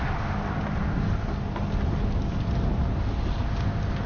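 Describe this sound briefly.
Multirotor drone motors and propellers whirring steadily with wind rush, the whine sliding up and down in pitch a couple of times as the throttle changes.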